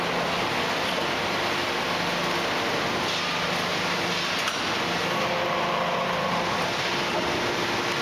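4000-ton hydraulic forging press at work on a red-hot forging: a loud, steady rush of machine noise with a hydraulic hum that drops out and comes back several times. A single sharp click about four and a half seconds in.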